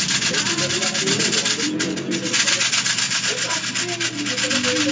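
Airsoft rifle magazine shaken by hand to load it, the 6mm BBs inside rattling steadily, with a brief let-up about two seconds in.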